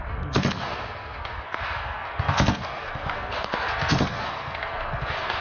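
Small-arms gunfire in a forest firefight: single shots at irregular intervals, a close pair about two and a half seconds in, with fainter shots between, over a steady hiss.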